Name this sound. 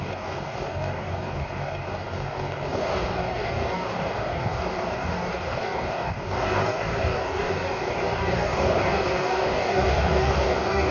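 tractor engine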